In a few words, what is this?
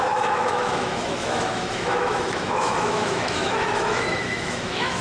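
dog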